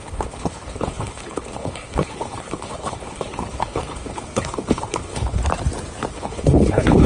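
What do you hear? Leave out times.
Horses' hooves walking on a dirt trail: an irregular clip-clop of several horses at a walk.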